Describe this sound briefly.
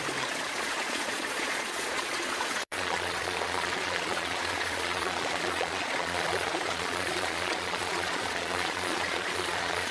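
Fast-flowing forest stream running and trickling in a steady, even wash.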